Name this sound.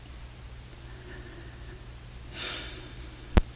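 clicks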